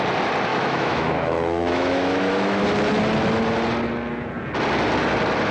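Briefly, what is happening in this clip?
Fighter aircraft engine running loud with rapid machine-gun fire, laid over strafing footage.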